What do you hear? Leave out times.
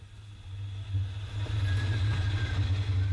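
Diesel-electric locomotive passing close by at track level.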